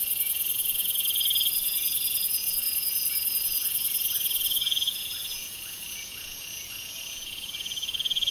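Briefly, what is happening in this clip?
Night chorus of crickets and bush crickets: a steady high trill.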